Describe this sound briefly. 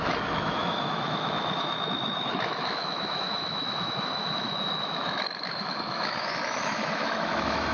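Case 504 six-cylinder diesel engine of a 1981 Case 4490 tractor running.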